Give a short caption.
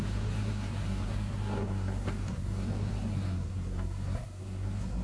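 Air-cooled flat-six of a 1983 Porsche 911SC, heard from inside the cabin as the car is driven at low speed; the engine note rises and falls several times.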